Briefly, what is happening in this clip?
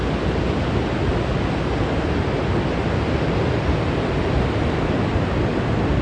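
Steady rushing of river water pouring over a long, low weir.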